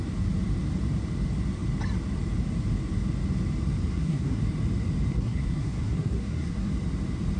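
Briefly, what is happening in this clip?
Steady cabin rumble inside a Boeing 737 on approach to landing, engine and airflow noise heard from a window seat over the wing.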